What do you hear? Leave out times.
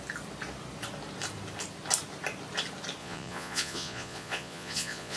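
Close-miked eating sounds: chewing a mouthful of rice and fried fish, with a steady, irregular scatter of sharp wet mouth clicks and smacks.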